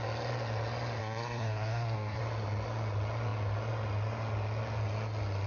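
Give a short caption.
A modified pulling tractor's diesel engine running flat out under heavy load as it drags a weight-transfer sled: a loud, deep, steady drone that holds its pitch.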